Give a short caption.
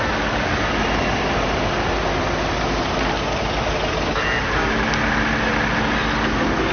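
Steady city traffic rumble with faint voices in the background.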